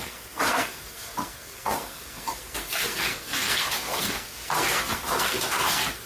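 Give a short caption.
Baked beans being stirred in a disposable aluminium foil pan, the spoon scraping and crinkling the foil in irregular strokes.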